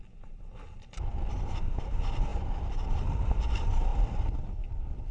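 Wind buffeting a body-worn camera's microphone, with scrapes and light knocks as a person climbs through a tower crane's steel lattice mast. The wind rumble grows louder about a second in.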